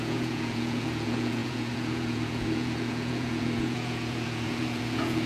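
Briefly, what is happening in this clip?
Steady low mechanical hum with hiss, like a fan or appliance running.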